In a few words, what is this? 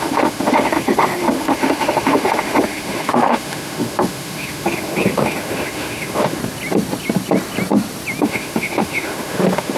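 screwdriver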